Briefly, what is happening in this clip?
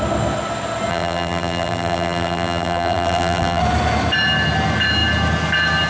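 Nathan K5LLA five-chime horn on a Norfolk Southern SD70M-2 locomotive, sounding one long blast as a loaded coal train approaches.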